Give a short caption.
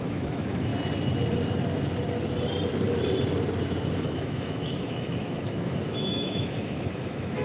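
Busy road traffic: a steady low rumble of engines.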